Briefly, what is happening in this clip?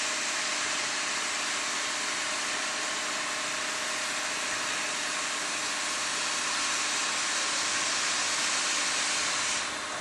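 SNCF 241P steam locomotive venting steam.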